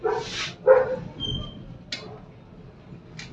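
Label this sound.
dog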